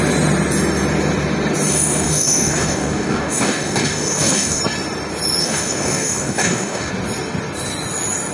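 Indian Railways passenger coaches rolling past at close range: a steady wheel-on-rail rumble with a few sharp clacks over rail joints and high-pitched wheel squeals in the middle stretch. A low drone underneath fades out about one and a half seconds in.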